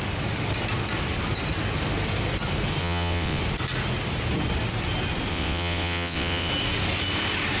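Metal tongs clicking and clinking a few times against a metal wheel-cake griddle as red bean cakes are lifted and turned, over a steady low street rumble.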